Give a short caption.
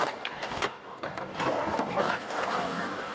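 Skateboard wheels rolling over concrete and paving with a steady rumble, broken by sharp clacks of the board popping and landing.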